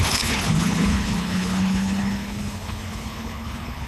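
Volkswagen Corrado accelerating away. The engine note drops with an upshift right at the start, then climbs steadily in the next gear and fades as the car pulls into the distance.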